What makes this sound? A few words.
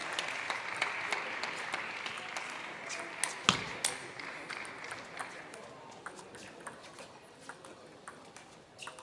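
crowd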